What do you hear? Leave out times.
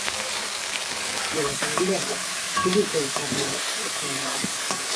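Green chillies and sliced onions sizzling in hot oil in an iron kadai, stirred with a spatula.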